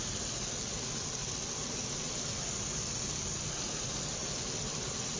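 Beef burger patties sizzling in a steel frying pan over a gas burner: a steady, even hiss.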